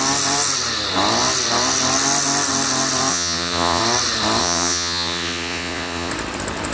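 Small 26 cc air-cooled two-stroke brush cutter engine running just after starting, revved up and let back down about three times, then settling to a steadier, lower run for the last couple of seconds.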